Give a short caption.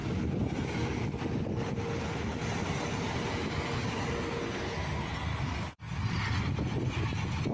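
Electric freight train passing close alongside a station platform: a steady rumble of wheels on rail with the hiss and rattle of the wagons.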